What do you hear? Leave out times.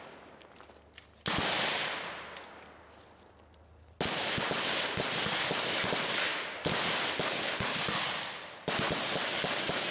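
Rapid rifle fire from two shooters, shots coming in fast overlapping strings with a few short pauses.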